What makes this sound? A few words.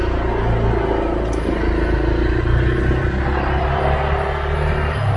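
motor scooter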